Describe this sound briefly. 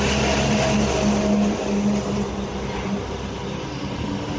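Bus running at speed, heard from an open side window with air rushing past.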